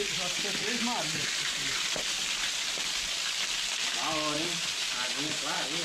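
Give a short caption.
Mountain bike tyres rolling fast over a loose dirt and gravel trail: a steady crackling hiss, with a few brief voice-like sounds over it.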